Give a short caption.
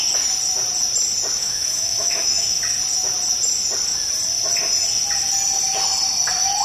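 Rainforest insects droning steadily at a high pitch.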